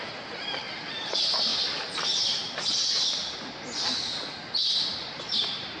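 About six short, high-pitched animal calls, roughly one a second, starting a little over half a second in.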